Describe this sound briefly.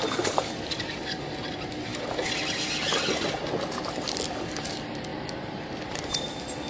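Shimano Aldebaran BFS baitcasting reel being wound in against a hooked trout: a steady whir with small squeaky clicks.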